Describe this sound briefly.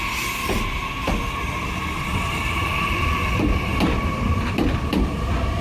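Meitetsu 9500 series electric multiple unit pulling away: its inverter-driven traction motors whine in tones that rise in pitch as it accelerates.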